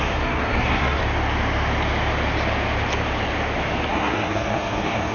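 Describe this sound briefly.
Swollen, flooded river rushing through rapids and spilling over a low dam: a loud, steady roar of churning water.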